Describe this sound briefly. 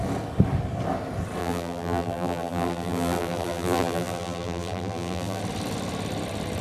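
Enya 120 glow engine of a radio-controlled Carl Goldberg Ultimate biplane idling steadily as the model taxis on the runway.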